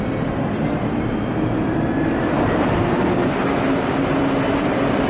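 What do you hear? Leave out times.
Alstom Citadis tram running, first as a steady rumble heard inside the moving car.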